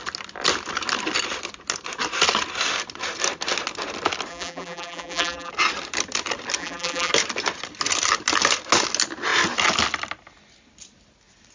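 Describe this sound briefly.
Clear plastic packaging tray crinkling and crackling.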